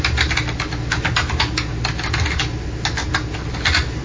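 Computer keyboard typing: a quick run of keystrokes, a short pause, then a few more keystrokes near the end.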